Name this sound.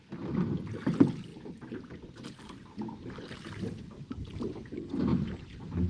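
rowing boat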